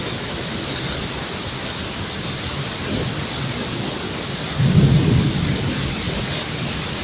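Steady hiss of heavy rain, with a low rumble of thunder about five seconds in that swells and fades over a second or two; a fainter rumble comes just before it.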